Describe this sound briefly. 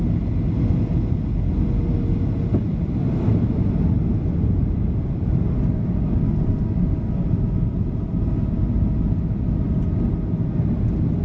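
Steady low roar inside the cabin of a Boeing 737-800 on descent: its CFM56-7B turbofan engines and the airflow over the fuselage, heard from a window seat over the wing.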